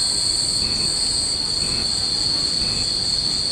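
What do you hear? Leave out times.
Chorus of summer cicadas, a steady shrill drone, with hanging fūrin wind chimes tinkling in the breeze.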